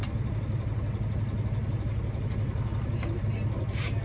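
Truck engine idling with a steady low hum, with a few light clicks of tools and parts handled under the dash, and a short rasping burst near the end.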